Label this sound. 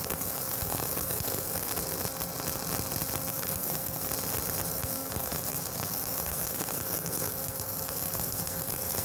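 welding arc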